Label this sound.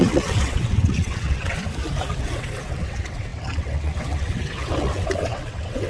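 water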